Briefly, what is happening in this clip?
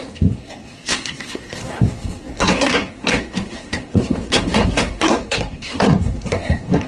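Plastic front bezel of a Dell OptiPlex 7040 mini tower being fitted back onto its steel chassis: an uneven run of clicks, knocks and rattles as its clips are pressed into place.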